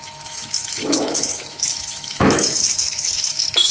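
Corn-snack extruder running, a steady high hiss with a faint even tone underneath. Two louder swells of noise come about one and two and a half seconds in, and there is a sharp click near the end.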